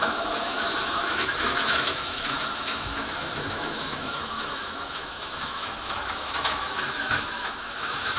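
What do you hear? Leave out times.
A new Cougar HO-scale slot car running laps on plastic track: a steady buzzing hiss from its small electric motor and pickup shoes that rises and falls as it circles, with a few sharp clicks. It runs smoothly straight out of the box.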